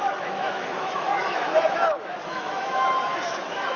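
Crowd chatter in an indoor arena: many overlapping voices of spectators and coaches, none of them clear. There is a brief drop in the sound about halfway through.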